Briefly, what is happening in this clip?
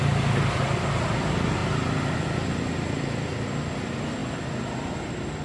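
A motor vehicle passing by.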